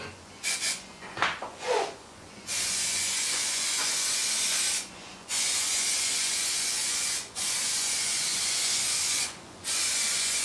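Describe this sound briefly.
Aerosol can of black Plasti Dip spraying, laying a light, dusty first coat.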